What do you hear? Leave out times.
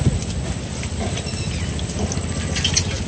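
Light clicks and rustles of a woven bamboo fish trap being untied and handled, with faint water dripping, over a low steady rumble.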